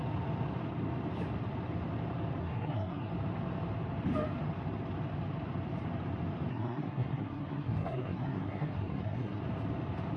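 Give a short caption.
Semi-truck diesel engine running steadily at low speed, with a few faint clicks now and then.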